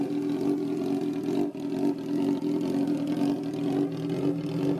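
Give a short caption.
Honda CBR600RR inline-four engine in a custom ATV idling steadily.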